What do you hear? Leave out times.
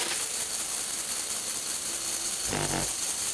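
Small Lego Technic electric motors whirring through plastic gear trains as they tilt and turn a model car on its platform.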